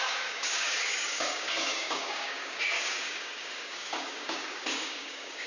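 Solar water heater tank conveyor line: several sharp, irregular knocks as the tank casing is handled on the steel roller conveyor, over steady factory background noise.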